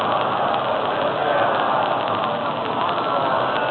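Steady background hiss and room noise with no speech, even and unchanging throughout.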